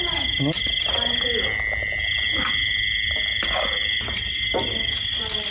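Night insects, crickets, trilling steadily at two high pitches, one of them finely pulsing. Scattered sharp clicks of a spoon against a metal bowl of food, the loudest a single clack about half a second in.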